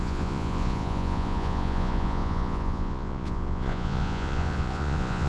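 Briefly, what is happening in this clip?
Cars driving past close by, with engine and tyre noise.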